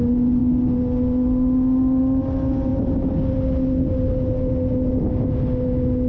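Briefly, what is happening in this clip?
Sportbike engine running steadily at high highway cruising speed.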